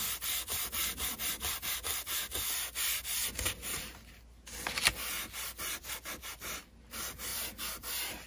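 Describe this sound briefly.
Scouring pad scrubbed back and forth over a spray-primed paper model roof, sanding through the primer to weather it.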